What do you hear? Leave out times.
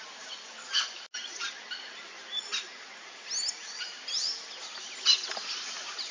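Forest birds chirping.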